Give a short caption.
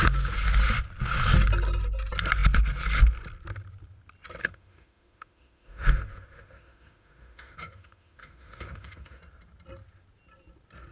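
Phantom quadcopter's motors and propellers spinning steadily at low speed while the drone sits in grass, a high steady tone over a low hum.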